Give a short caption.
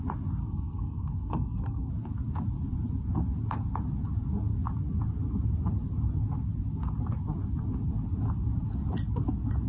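Small metal pail with a wire handle clinking and rattling in a rabbit's paws: scattered light metallic clicks.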